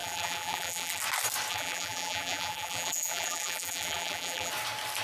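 A few sharp metallic clinks and clicks from a metal-bracelet wristwatch being handled, the two loudest about a second and three seconds in, over a faint steady hum.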